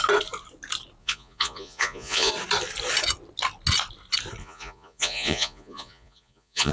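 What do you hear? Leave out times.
Close, wet chewing and mouth-smacking of two people eating mutton curry and rice with their hands. It comes in irregular short clicks and bursts, with a couple of brief pauses.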